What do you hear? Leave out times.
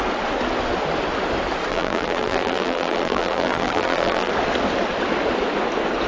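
Creek water flowing steadily, an even rushing babble with no breaks, the creek running at above-average flow.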